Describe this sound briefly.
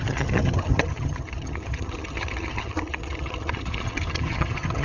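Mountain bike rolling down a loose gravel track: tyres crunching over stones and the bike rattling with constant small clicks, over a low rumble of wind on the action camera's microphone.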